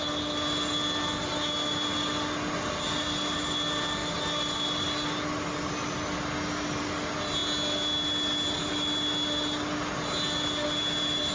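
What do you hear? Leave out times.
SM-1325A4 four-head CNC router running.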